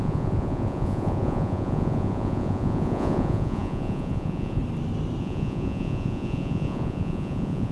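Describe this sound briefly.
Cabin noise inside a Tokaido Shinkansen Nozomi car running at speed: a steady rumble with a low hum.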